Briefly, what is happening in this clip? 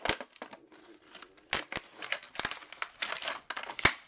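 Plastic packaging crinkling and rustling as it is handled, in irregular sharp crackles.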